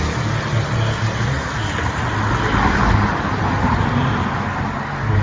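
Steady outdoor background noise: a constant hiss with an uneven low rumble under it, traffic-like.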